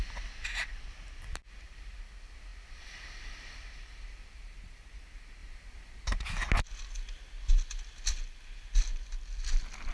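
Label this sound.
footsteps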